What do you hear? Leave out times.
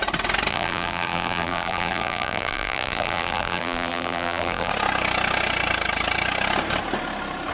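Swaraj 744 tractor's diesel engine working hard under load as it drags a heavily loaded soil trolley through soft ground. Its sound surges and drops again and again.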